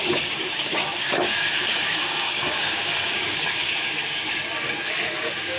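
Soybean chunks, potato and papaya sizzling in oil in a metal kadai while a spatula stirs and scrapes through them, with a sharper knock of the spatula about one and a half seconds in. The curry is being sautéed in its spice paste and is not yet fully browned.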